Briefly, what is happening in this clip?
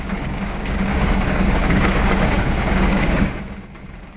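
Heavy rain pouring down, a dense steady hiss with a low hum under it.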